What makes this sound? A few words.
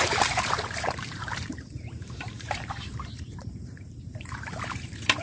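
water splashing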